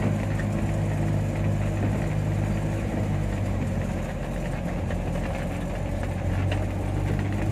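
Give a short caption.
A vehicle's engine running at a steady low hum, heard from inside the cab while driving slowly, with a few short knocks and rattles.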